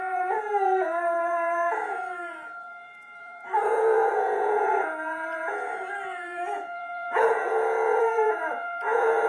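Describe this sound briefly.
A dog howling along with a civil-defence siren sounding the Israeli Memorial Day siren: the siren holds one steady tone throughout.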